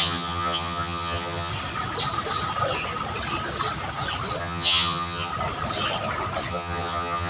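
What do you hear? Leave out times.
Steady high-pitched drone of insects.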